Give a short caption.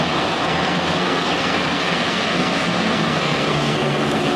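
Flat-track racing motorcycles' engines running hard, the pitch rising and falling as the bikes accelerate and back off for the turns.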